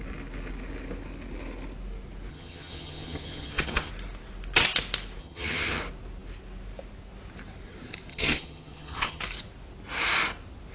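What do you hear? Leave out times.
Close-up paper and sticker handling for journal decorating: light paper rustling.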